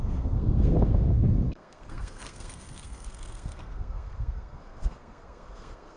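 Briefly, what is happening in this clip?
Wind buffeting the camera's microphone.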